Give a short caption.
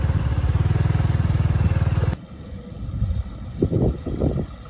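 Motor vehicle engine running while travelling along a rough dirt farm track.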